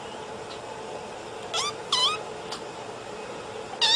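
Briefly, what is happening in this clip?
A white Scottish Fold kitten meowing in high, short cries.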